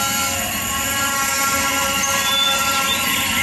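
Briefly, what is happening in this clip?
Backing track over the stage PA: a sustained chord of many held tones that does not change.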